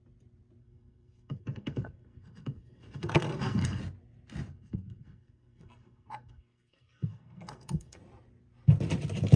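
Metal tweezers, a razor-blade wedge and the rings being handled on a wooden workbench: irregular clicks, taps and clatters, with two louder scraping, rustling bursts of about a second each, one about three seconds in and one near the end.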